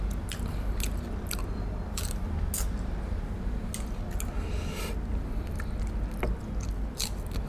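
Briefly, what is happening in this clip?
Close-miked chewing and biting of coconut-braised pork spare ribs, with many irregular sharp wet clicks and small crunches from the mouth.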